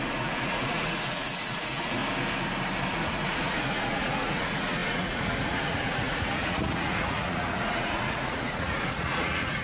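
Gas torch flame hissing steadily, with a sharper, higher hiss about half a second in, over a low steady hum.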